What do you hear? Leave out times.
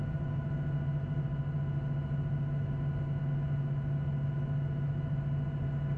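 Boeing 737-800 heard from inside the cabin while taxiing, its CFM56-7B engines at idle: a steady, loud low hum with a few steady whining tones above it.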